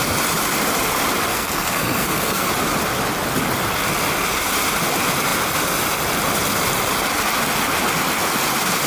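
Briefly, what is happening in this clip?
Small waves of a calm sea washing and splashing against shoreline boulders.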